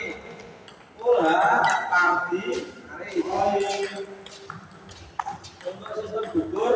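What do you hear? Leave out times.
Table tennis rally: a few sharp clicks of the ball struck by paddles and bouncing on the table.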